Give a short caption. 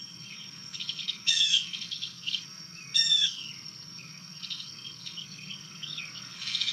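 Woodland birds chirping and singing over a steady high-pitched insect drone.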